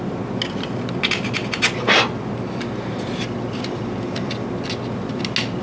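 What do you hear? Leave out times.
Small hand file rasping along the edge of a plastic model locomotive shell in short runs of quick strokes, with pauses between runs. The filing levels the edge of an opening cut for a radiator screen.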